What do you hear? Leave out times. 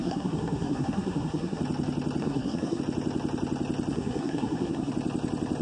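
Engine of a wooden motor boat running steadily with a fast, even beat, heard from on board.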